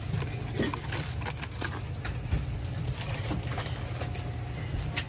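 Steady low background rumble with scattered light clicks and knocks, the sharpest about half a second in.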